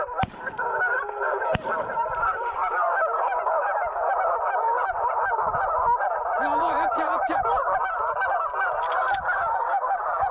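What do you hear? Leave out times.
A large flock of geese honking continuously in a dense chorus.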